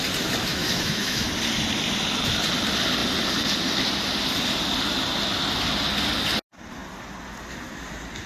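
Steady outdoor street ambience, an even hiss with no distinct events. It cuts out abruptly about two-thirds of the way through and comes back quieter.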